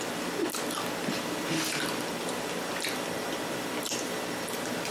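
A person chewing a chocolate-covered strawberry with her mouth closed: faint, irregular mouth clicks.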